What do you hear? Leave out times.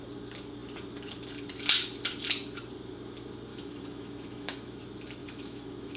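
Pembroke Welsh Corgi chewing a bully roll, a stuffed beef-gullet treat: scattered sharp crunching clicks of teeth on the hard chew, some in quick clusters of two or three, over a steady low hum.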